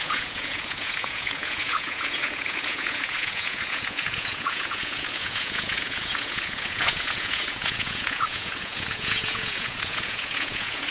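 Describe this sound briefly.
A chorus of small birds chirping in the trees.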